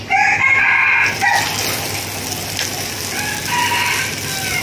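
A rooster crowing: one loud, long crow just after the start and a fainter call about three and a half seconds in. Under it, battered sweet potato sizzles in a pan of hot oil from about a second in.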